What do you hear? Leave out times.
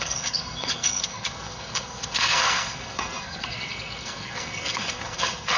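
Tennis balls struck by rackets in a doubles rally on a clay court.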